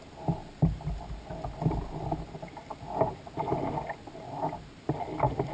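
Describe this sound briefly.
Knocks and bumps of gear being handled aboard a plastic sit-on-top kayak, with water against the hull. The knocks come irregularly.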